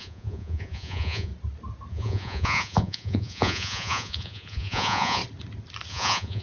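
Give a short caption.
Irregular rubbing and scraping, with a few sharp clicks, over a low steady rumble.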